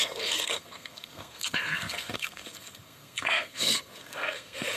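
A person eating close to the microphone: irregular crunching and chewing, with short rustles and clicks as food is handled.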